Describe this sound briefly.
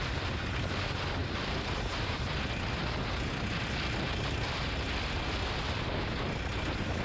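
Go-kart engine running hard at speed, heard from the kart itself, with a steady rush of wind and road noise.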